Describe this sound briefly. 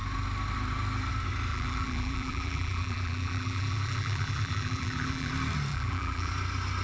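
Motorcycle engine running steadily at road speed, heard from the bike itself.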